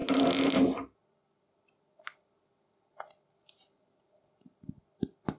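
Grinding wheel being handled over a wooden workbench: a few faint clicks, then three or four short knocks about four and a half seconds in. A loud burst of noise lasting about a second comes first.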